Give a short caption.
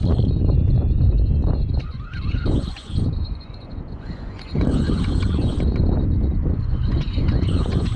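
Wind buffeting a body-worn camera's microphone.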